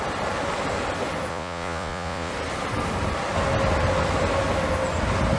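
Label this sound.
heavy machinery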